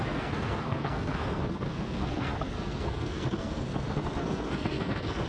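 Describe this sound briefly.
Heavy wind buffeting the microphone of a motorcycle riding at speed, with the motorcycle's engine running underneath.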